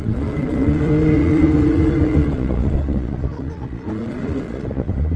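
Can-Am Maverick X3 side-by-side's engine pulling under throttle. Its pitch climbs and holds, drops about two seconds in as the throttle eases, then climbs again briefly near the end, over a low rumble.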